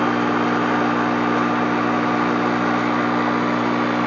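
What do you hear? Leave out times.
Steady electrical hum over a faint hiss, with two small clicks.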